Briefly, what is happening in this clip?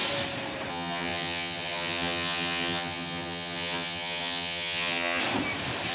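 C56 steam locomotive moving slowly with steam hissing from its cylinder drain cocks.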